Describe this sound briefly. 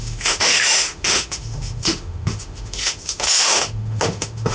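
Clear packing tape being ripped off its roll in several long, screeching pulls and pressed onto a cardboard box, with crinkling and rubbing as the tape is smoothed down. The strips bind the box tight so the structure is rigid.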